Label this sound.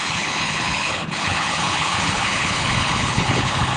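RC toy motor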